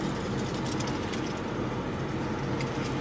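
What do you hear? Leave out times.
A car idling steadily, heard from inside the cabin with the driver's window down.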